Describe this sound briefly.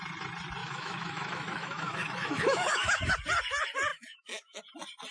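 A bus engine runs with a steady low rumble and hiss.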